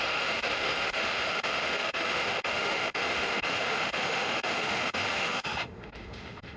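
Power drill driving a screw into a boat's rub rail: a steady, noisy whir with a regular click about twice a second. It stops suddenly about five and a half seconds in, leaving only faint background noise.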